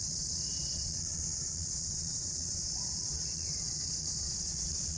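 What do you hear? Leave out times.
Insects droning in a steady, unbroken, high-pitched chorus.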